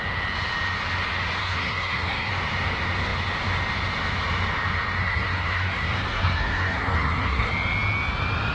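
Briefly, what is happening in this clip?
Boeing E-3A Sentry's Pratt & Whitney TF33 turbofans running with a steady high whine over a low rumble.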